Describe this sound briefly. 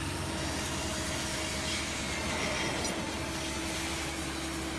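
Multihog tool carrier's engine running steadily under load while its Mulag cable-barrier mower heads cut tall grass along the wire-rope barrier.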